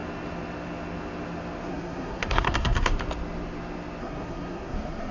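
Computer keyboard typing: a quick run of about eight keystrokes in roughly a second, near the middle, over a faint steady hum.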